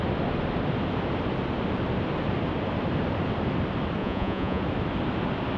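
Steady rush of whitewater river water.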